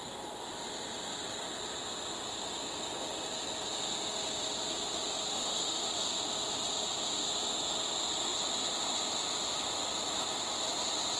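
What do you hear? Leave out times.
Large mine conveyor system running.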